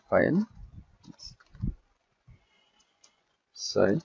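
A voice speaking briefly in the first half second and again just before the end, with a few faint clicks in the quiet stretch between.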